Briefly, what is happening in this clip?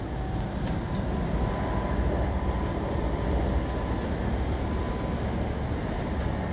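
Running noise of a moving Class 321 electric multiple unit heard from inside the carriage: a steady low rumble of wheels on the track.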